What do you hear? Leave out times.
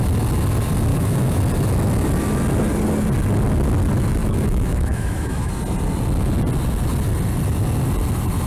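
Kawasaki Ninja ZX-6R inline-four engine running hard at track speed under heavy wind roar on the camera's microphone.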